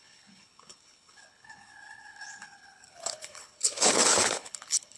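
A rooster crows once, faintly: one long held call that drops in pitch at its end, about one and a half seconds in. About three and a half seconds in comes the loudest sound, a brief loud rustle and crackle of leaves and twigs as a duhat (Java plum) tree branch is pulled and shaken.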